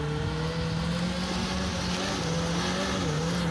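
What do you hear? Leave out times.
Small Suzuki off-road jeep's engine pulling hard under load up a steep dirt climb.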